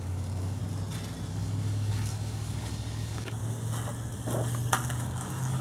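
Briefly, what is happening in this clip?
Team Associated SC28 1/28-scale RC short course truck's small electric motor and drivetrain whirring steadily as it drives over concrete.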